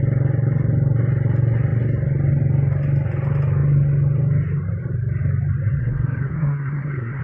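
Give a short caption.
Motorcycle engine of a motorized tricycle running steadily close by as a low drone.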